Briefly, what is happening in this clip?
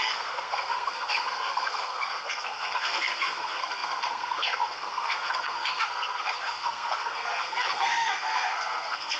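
A large flock of chickens, hens and roosters together, clucking and calling all at once: many overlapping voices with frequent short, sharper squawks standing out.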